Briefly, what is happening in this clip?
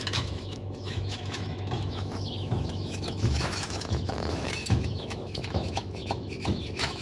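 Metal tools scraping and chipping old plaster off a wall.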